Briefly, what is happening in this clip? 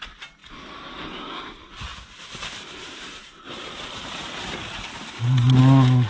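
Plastic bags and packaged food rustling and crinkling as a gloved hand rummages through a dumpster full of produce, with a few sharp knocks early on. A short vocal hum or grunt.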